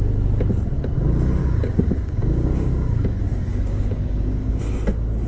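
Scooter engine running at low speed in slow traffic: a steady low drone with a few small knocks and rattles, and a brief rush of hiss about four and a half seconds in.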